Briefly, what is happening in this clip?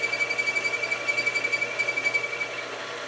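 Milling machine running with a boring head taking a cut in the lathe apron's shaft hole, a steady machine sound with a strong high whine.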